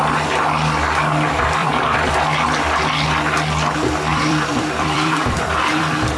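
A 600 W immersion (stick) blender running continuously in a plastic beaker, a steady motor hum with the churning of a runny kefir, sour cream and egg mix as it is whipped smooth.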